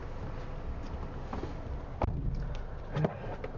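A passenger getting into a car's front seat: clothing and bag rustling, with a few knocks and bumps as she settles, the loudest about two and a half seconds in, over steady car-cabin noise.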